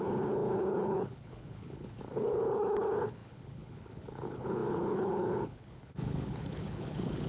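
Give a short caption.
Domestic cats purring.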